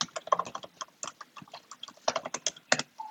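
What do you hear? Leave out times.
Computer keyboard typing: a run of faint, irregular keystroke clicks.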